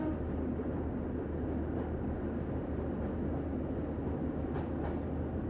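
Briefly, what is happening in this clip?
Diesel train running along the line, a steady rumble with occasional faint clicks from the rails.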